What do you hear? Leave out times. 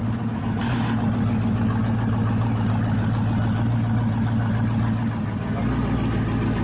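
LSX-powered 1965 Chevrolet Impala SS V8 idling with a steady, low exhaust note.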